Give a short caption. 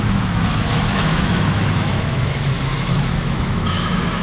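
Road traffic: a steady low drone of passing motor vehicles.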